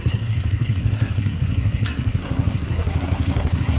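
An engine idling: a low, steady rumble with a rapid, even pulse.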